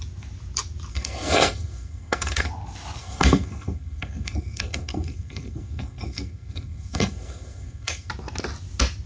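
Scattered light clicks and knocks of hand tools and small parts against a Husqvarna 350 chainsaw's body as the chain tensioner part is worked loose, about half a dozen, the sharpest about three seconds in, over a faint low hum.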